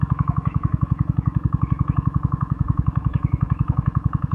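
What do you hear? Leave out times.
Small engine running steadily with an even, rapid pulsing beat.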